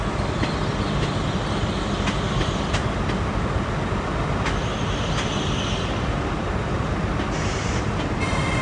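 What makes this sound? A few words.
train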